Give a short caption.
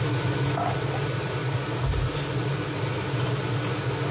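Diced chicken frying in a pan, a steady sizzle over a low, even hum.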